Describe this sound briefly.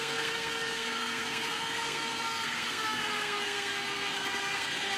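Large sawmill circular saw blade ripping through a log, a loud steady whine over the rasp of the cut.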